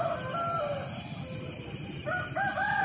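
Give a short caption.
Roosters crowing repeatedly.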